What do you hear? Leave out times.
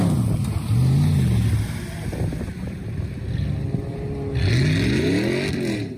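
Off-road vehicle engine revving hard and easing off again and again, its pitch rising and falling with throttle and gear changes during a sprint run.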